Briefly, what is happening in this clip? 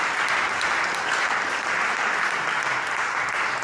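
Audience applauding.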